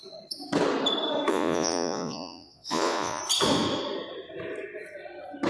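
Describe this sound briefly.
Frontón handball rally: the pelota de lona struck by hand and smacking off the court's concrete walls and floor, a series of sharp hits at irregular spacing, each ringing out in the echo of a large hall.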